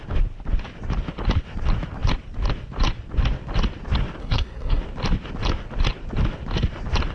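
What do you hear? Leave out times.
A runner's footsteps on an outdoor path.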